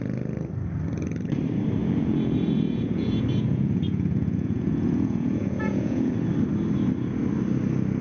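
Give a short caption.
Engines of a group of motorcycles running together as a column of bikes rides past.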